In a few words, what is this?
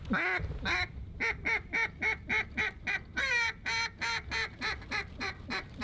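duck call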